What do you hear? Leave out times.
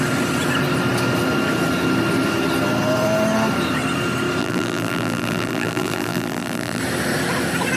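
An engine running steadily at a constant speed.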